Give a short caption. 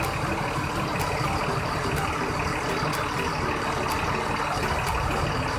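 Coach bus diesel engine idling with a steady rumble.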